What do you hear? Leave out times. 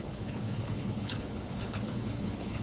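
Small metal vise being screwed shut by hand, giving a few light, irregular clicks as its screw handle turns, over a steady low hum.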